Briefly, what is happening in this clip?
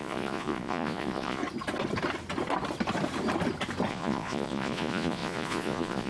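Two black pigs eating feed at a trough, a quick irregular run of wet chomping and smacking.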